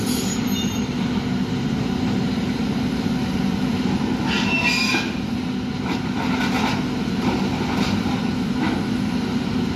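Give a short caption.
Diesel engines of demolition excavators running steadily.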